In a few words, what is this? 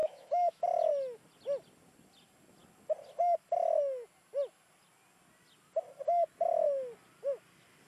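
dove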